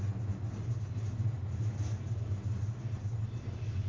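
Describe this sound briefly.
Loud, steady low rumble of a moving passenger coach heard from inside the vestibule at the rear of the last car: wheels running on the rails and the car body shaking as the train travels at speed.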